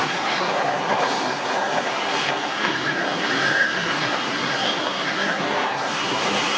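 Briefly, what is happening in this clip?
Sawmill lumber-handling machinery running: chain conveyors and rollers carrying boards, a loud steady clatter of metal and wood. Short squealing tones rise out of it now and then.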